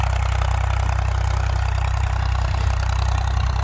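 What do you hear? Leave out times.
IMT 539 tractor's three-cylinder diesel engine running steadily as the tractor drives slowly along.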